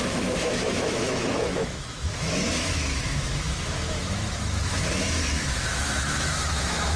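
Jeep CJ engine revving hard under load as it churns through deep mud; the revs drop briefly about one and a half seconds in, then climb again and stay high.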